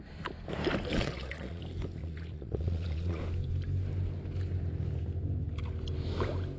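Knocks and water sounds around a fishing kayak as a freshly caught bass is handled, then a steady low hum from about two and a half seconds in.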